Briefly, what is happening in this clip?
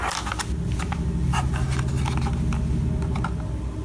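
Hard plastic clicks and taps from a 3D-printed PLA tricorder shell being handled.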